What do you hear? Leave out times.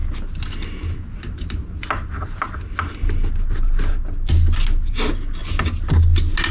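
Irregular clicks and light taps of hand tools on plastic and metal: a pick and an open-end wrench working the turbo blow-off valve's connector and fitting loose.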